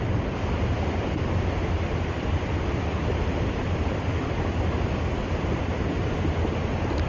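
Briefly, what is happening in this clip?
Steady rush of river water pouring over a low dam.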